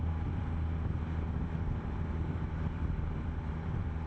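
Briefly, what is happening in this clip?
Can-Am Spyder F3's three-cylinder engine running under way, with wind noise.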